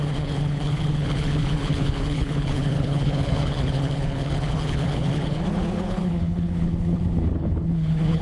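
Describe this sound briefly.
Blade 350 QX quadcopter's brushless motors and propellers buzzing steadily, picked up by the GoPro mounted on the drone itself, the pitch rising and falling as the throttle changes.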